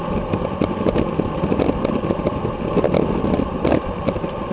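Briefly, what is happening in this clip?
Wind buffeting and road rumble picked up by an action camera mounted on a road bike riding at criterium pace over concrete pavement, with frequent sharp clicks and rattles throughout.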